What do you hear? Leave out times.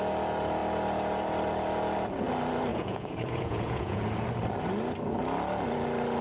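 Dodge Ram pickup's V8 engine with open headers and stacks, heard from inside the cab, revving up and dropping back again and again as the truck is driven forward and in reverse.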